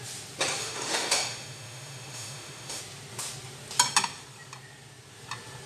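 Kitchen utensils and dishes clattering: a scraping rattle about half a second in, then two sharp ringing metallic clinks near the middle and a lighter one near the end. Under it, an eggplant omelette sizzles faintly as it fries on low heat.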